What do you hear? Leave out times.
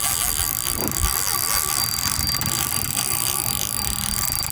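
Spinning reel's drag paying out line to a hooked Chinook salmon.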